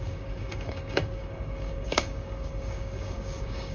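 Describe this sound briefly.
Light clicking and tapping over a faint steady hum.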